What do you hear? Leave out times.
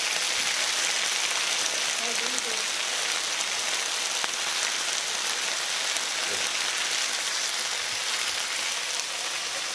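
Pieces of chicken breast frying in a pan, a steady sizzle while they brown.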